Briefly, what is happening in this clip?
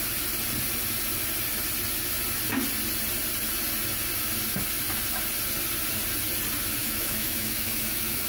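Cold water running steadily from a kitchen tap into a plugged stainless-steel sink as it fills, a constant hiss and splash.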